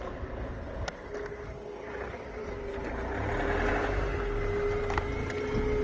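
A vehicle's engine running close by, a low rumble with a steady hum that comes in about a second in and grows a little louder toward the middle.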